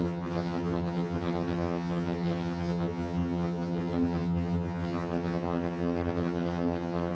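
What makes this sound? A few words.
wind noise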